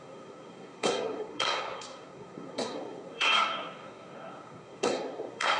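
About seven sharp knocks and cracks of baseballs being hit and caught around an indoor training facility, irregularly spaced over about five seconds, each with a short echo; the loudest, midway, rings briefly with a metallic tone.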